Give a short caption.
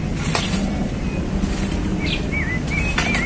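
Small birds chirping over and over in short wiggly notes, over a steady low outdoor rumble. Occasional sharp knocks from a hoe working the dry soil.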